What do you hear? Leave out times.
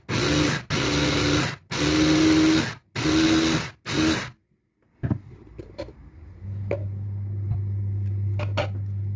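Electric mini chopper (Arzum) grinding walnuts.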